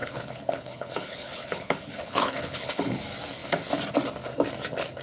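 Wooden spoon stirring and scraping a thick amla and sugar paste in a steel pot, with irregular scrapes and light knocks against the metal as the paste cooks down over medium heat.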